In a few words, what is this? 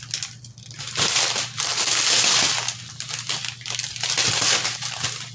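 plastic bag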